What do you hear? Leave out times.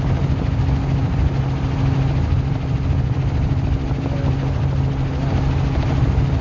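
Helicopter in flight: a steady, even drone with a low hum running through it.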